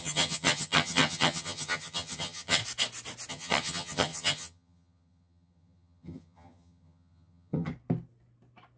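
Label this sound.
rubbing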